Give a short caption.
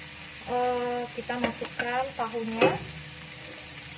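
Vegetable stir-fry sizzling in a nonstick frying pan while a wooden spatula stirs and scrapes, as cubed tofu is tipped in from a plate.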